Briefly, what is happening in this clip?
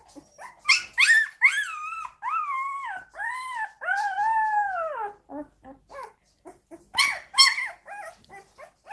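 Siberian husky puppy crying: a string of high-pitched whines and yelps.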